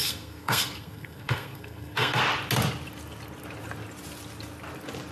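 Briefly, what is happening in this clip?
Kitchen knife chopping green onions on a cutting board.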